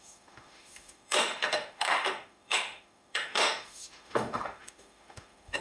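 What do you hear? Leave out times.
Socket ratchet clicking in a string of short bursts as bolts on a motorcycle's clip-on handlebars and top yoke are worked loose, with light metal clinks.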